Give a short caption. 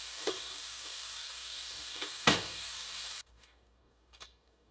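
A pan sizzling steadily while a metal tray clanks into a toaster oven.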